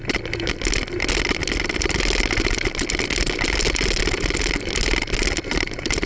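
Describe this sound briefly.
Moped engine running while the bike rides a bumpy dirt track, with constant clatter from the rough ground.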